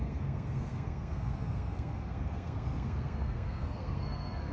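Steady low outdoor rumble with no distinct event, like wind on the microphone or distant traffic. A faint thin high tone comes in during the last second and a half.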